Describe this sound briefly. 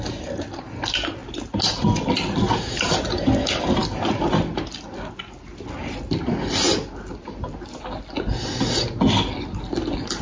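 Close-up eating sounds: irregular chewing, biting and tearing as chicken and fried fish are eaten by hand.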